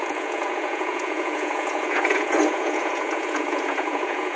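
JCB backhoe loader's diesel engine running steadily as the backhoe digs soil and lifts the loaded bucket, a constant mechanical clatter with a few louder knocks about two seconds in.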